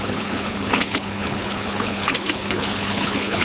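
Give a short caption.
Vial filling, stoppering and sealing machine running.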